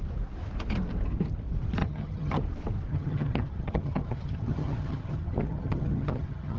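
Wind buffeting the microphone, with a steady low rumble and many short, irregular splashes of sea water.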